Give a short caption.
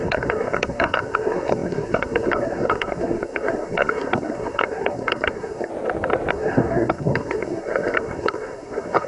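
Mountain bike rattling over a bumpy dirt trail.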